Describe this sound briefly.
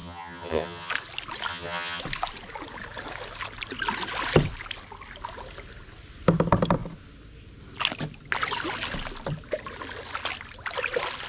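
Kayak paddling: water splashing and dripping off the paddle blades stroke after stroke, with a few hollow knocks against the kayak.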